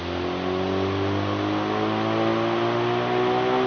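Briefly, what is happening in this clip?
Ford Focus RS Mk3's 2.3-litre turbocharged four-cylinder running on a chassis dynamometer.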